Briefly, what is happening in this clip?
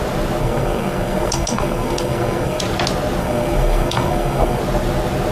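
Sparse, irregular clicks of a computer mouse and keyboard, about a dozen over the stretch, over a steady low electrical hum.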